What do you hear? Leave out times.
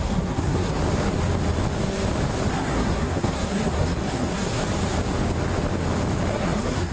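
DJI Phantom quadcopter's electric motors and propellers, heard loud and close from the camera on the aircraft: a steady buzzing rush with an even hum.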